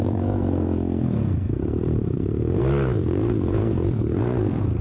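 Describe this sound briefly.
Pit bike engines running while riding a dirt trail, the note rising and falling with the throttle, with the bike clattering over the ground.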